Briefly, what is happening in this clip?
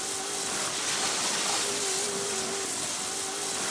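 Pressure washer with a turbo nozzle spraying down a greasy engine bay: a steady hiss of water spray over a faint, wavering hum.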